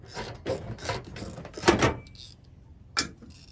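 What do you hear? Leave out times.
Tin snips cutting a thin sheet-metal ceiling panel.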